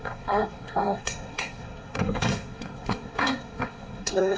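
Irregular sharp clicks and knocks, the loudest around the middle, with a few short vocal notes from a girl near the start and again at the end.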